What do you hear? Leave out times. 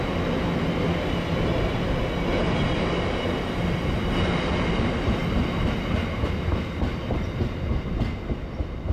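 Class 66 diesel locomotive hauling a freight train past, its engine running with a steady low drone.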